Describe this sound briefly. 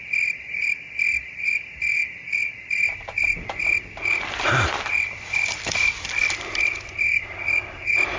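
Crickets chirping in a steady, even rhythm of repeated high chirps, with a few soft knocks or rustles.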